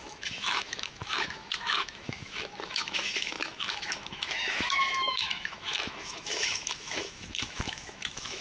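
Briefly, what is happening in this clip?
Mouths chewing a crisp fried noodle snack.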